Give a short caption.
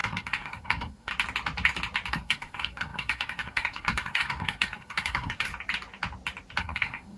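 Fast, continuous typing on a Jelly Epoch gasket-mounted custom mechanical keyboard with lubed Durock POM linear switches, a PC plate and case foam.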